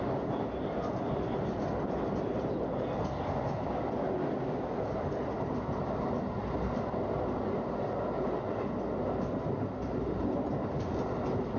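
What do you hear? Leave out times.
Running noise of an electric multiple-unit passenger train heard from inside the carriage at speed.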